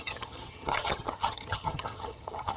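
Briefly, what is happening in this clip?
Hands squeezing and stretching a soft spiky rubber puffer ball: irregular handling noises and sharp clicks.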